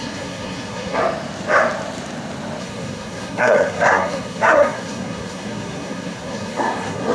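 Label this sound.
dog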